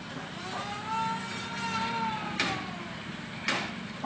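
A vehicle engine revving up and falling away, its pitch rising and then sinking over about two seconds. This is followed by three sharp knocks, roughly a second apart, in the second half.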